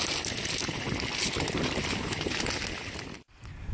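Wind buffeting an outdoor microphone, a ragged low rumble with a few small knocks of handling, cutting off suddenly about three and a half seconds in.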